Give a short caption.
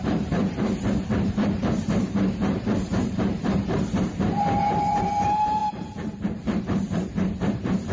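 GWR Castle-class 4-6-0 steam locomotive 4079 Pendennis Castle working hard at speed, heard from a carriage of its train: a fast, even beat of exhaust chuffs with hiss and rail noise.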